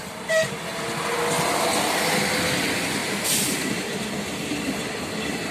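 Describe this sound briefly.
ČD class 811 diesel railcar train approaching and passing close along the platform, its engine and wheels on the rails growing steadily louder.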